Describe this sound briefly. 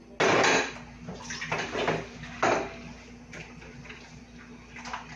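Dishes and utensils clattering as they are handled in a kitchen sink while washing up.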